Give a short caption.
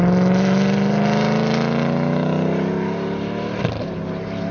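Race car engine under hard acceleration.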